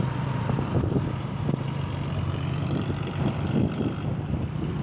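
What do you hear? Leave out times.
Motorcycle engine running steadily while riding along a road, with wind buffeting the microphone.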